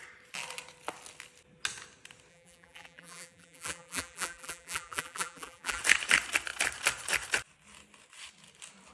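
Plastic cling film and a foam meat tray crinkling and crackling as a raw salmon fillet is unwrapped and lifted out. In the second half there is a dense run of quick crackles that stops abruptly near the end.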